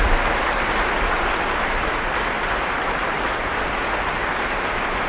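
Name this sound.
audience applause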